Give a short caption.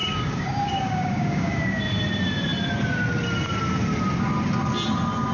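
Heavy city traffic running steadily, with a siren sounding two long falling sweeps.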